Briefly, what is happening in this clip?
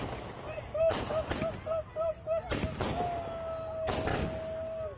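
Consumer firework cake firing a volley of aerial shells.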